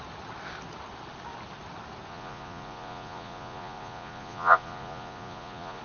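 One short call from a water bird, about two-thirds of the way in, over a steady faint hiss.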